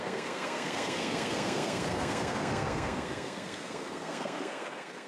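A small wave washing up the sand at the shoreline: the surf's hiss swells to its loudest about one and a half seconds in, then fades away as the water draws back.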